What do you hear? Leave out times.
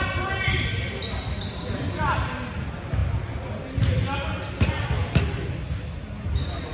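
Basketball bouncing on a hardwood gym floor in a large echoing hall.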